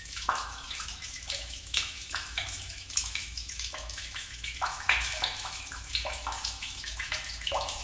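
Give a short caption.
Water dripping in a cave.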